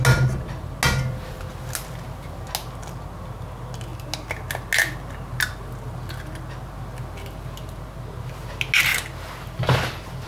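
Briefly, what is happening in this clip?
A carbon steel frying pan and kitchen utensils being handled.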